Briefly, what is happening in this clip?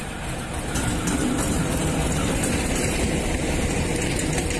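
ChME3 diesel shunting locomotive approaching and rolling past close by: a steady engine drone with wheel and rail noise.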